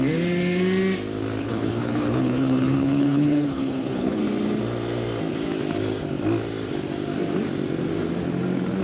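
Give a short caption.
Dirt bike engine under load, its pitch climbing and dropping as the throttle is worked and the gears are changed.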